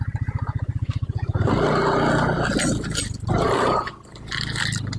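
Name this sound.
plastic bag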